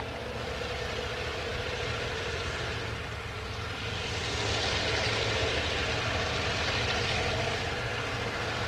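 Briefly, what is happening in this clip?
Several CN EMD-built diesel road-switcher locomotives (GP9RM, GMD-1, GP38-2) working hard under throttle, their engines a deep steady drone that grows steadily louder as the train approaches.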